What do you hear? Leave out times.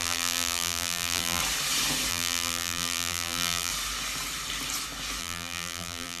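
Hot sugar syrup poured into flour fried in ghee and oil, sizzling loudly as it hits the hot fat, while a wooden spatula stirs the pot.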